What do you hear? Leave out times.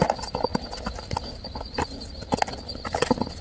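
Diagonal cutters snipping off the melted plastic emblem studs on the back of a steering-wheel airbag cover one by one: scattered sharp clicks and snaps at irregular intervals, with the plastic cover being handled in between.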